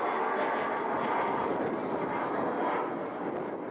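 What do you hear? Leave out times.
Jet airliner's engines running at high power: a loud, steady roar with a faint high whine that slowly falls in pitch.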